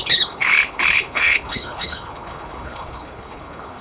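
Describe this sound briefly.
Frogs croaking in three bouts of rapid, repeated calls.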